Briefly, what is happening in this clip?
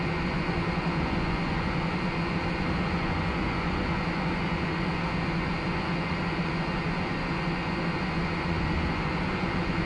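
Syma X5C quadcopter's four brushed motors and propellers whirring steadily at a constant pitch, heard up close through the drone's onboard camera microphone.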